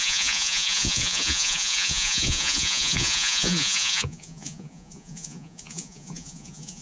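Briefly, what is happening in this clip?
Meat patties sizzling in a frying pan over an open wood campfire, a steady loud hiss with scattered low knocks.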